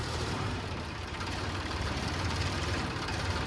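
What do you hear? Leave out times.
The Mahindra three-cylinder engine of a self-drive lift mixer machine runs steadily under way on the road, with road and wind noise.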